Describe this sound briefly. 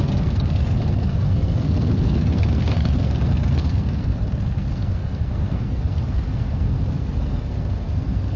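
Street full of motorcycle engines rumbling at low speed and idling.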